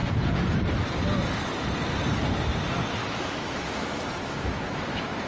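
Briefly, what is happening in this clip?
Wind gusting on a camcorder's built-in microphone, an uneven low rumble, over a steady hiss of street noise.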